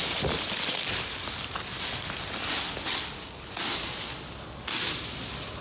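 Irregular crunching and rustling, like dry leaves and brush being trodden or handled, with two sharp cracks about three and a half and five seconds in.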